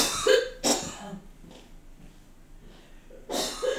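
A person coughing: a loud fit of several quick coughs in the first second, and another cough near the end.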